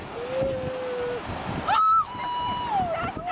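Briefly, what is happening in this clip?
Ocean surf breaking and washing up a pebble beach, with wind on the microphone.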